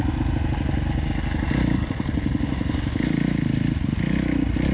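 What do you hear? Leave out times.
KTM four-stroke motorcycle engine running under way, loud and continuous, its revs rising and falling.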